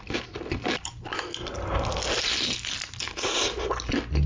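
Close-miked chewing of crispy fried chicken: sharp crunches and clicks of the breading, thickest in the middle stretch.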